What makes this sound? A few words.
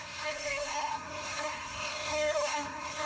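router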